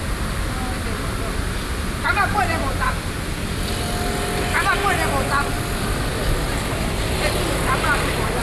Guangzhou St., Wanhua Dist., Taipei City - Hawking fruit sound
Taipei City, Taiwan, 3 November 2012